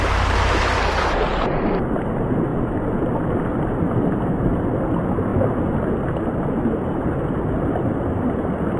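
Steady rush of a flowing mountain stream. About one and a half seconds in, a low rumble and the high hiss drop out at once, leaving a duller rush of water.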